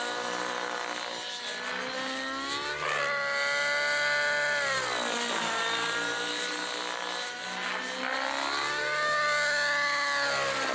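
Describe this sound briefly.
Nitro glow engine of a Rave ENV 90 radio-controlled helicopter running hard in aerobatic flight. Its pitch keeps rising and falling, with a few sharp swoops.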